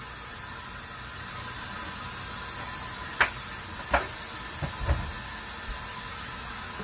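Steady high hiss, with two sharp clicks about three seconds in and a dull knock soon after as kitchen items are handled on the counter.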